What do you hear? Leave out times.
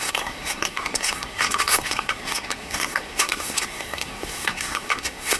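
Steel chisel prising the lid off a metal body filler tin, worked around the rim: a run of sharp metallic clicks and scrapes.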